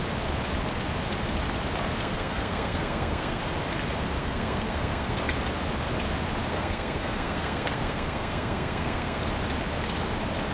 Urban Rain 03
Light rain recorded from an upstairs window facing an alley in an urban city environment.
urban, weather, field-recording, rain, storm